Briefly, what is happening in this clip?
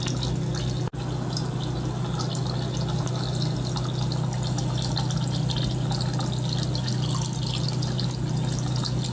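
Small liquid-circulation pump running with a steady low hum, while water trickles, gurgles and drips through silicone tubing into a glass bottle sitting in a water tank.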